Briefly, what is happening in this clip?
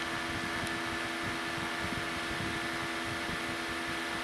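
Small electric fan in a cylinder-cooling test jig running steadily: a constant hum with an even rush of air.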